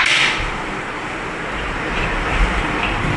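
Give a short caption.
Office door with a lever handle being worked.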